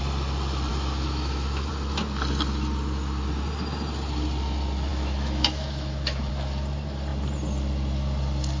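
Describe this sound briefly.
SANY mini excavator's diesel engine running steadily under working load, a constant low drone.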